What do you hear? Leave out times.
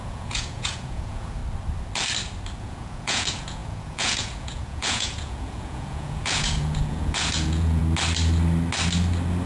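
Tokyo Marui Sig P226 gas blowback airsoft pistol firing on green gas: a string of sharp cracks from the shots and BBs striking the targets.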